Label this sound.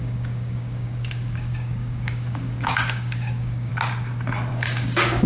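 glue gun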